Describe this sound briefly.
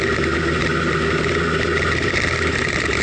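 Simson Schwalbe KR51/2 scooter's 50 cc two-stroke single-cylinder engine running under way, heard from on board. Its pitch rises and falls several times.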